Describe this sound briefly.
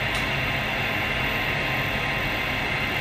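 Vertical machining centre running a facing pass, its spindle turning at about 1260 rpm while the X axis feeds: a steady whirring hiss.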